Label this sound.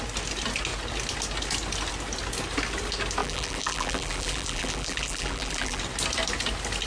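rain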